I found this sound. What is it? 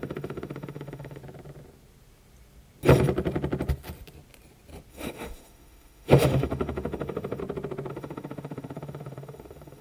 Spoon on Table
Spoon on a table
dishe, Spoon, Table